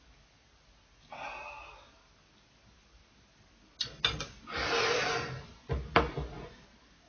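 Dishes being moved around on a table: a few sharp knocks as a plate and a glass bowl are set down, with a sliding scrape between them.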